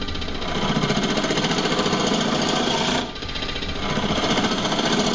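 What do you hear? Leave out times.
Turning tool cutting the outside of a green walnut bowl spinning on a wood lathe: a steady hiss and rasp of wet shavings peeling off, with the lathe's motor running underneath. The cut lifts off briefly a few times and resumes.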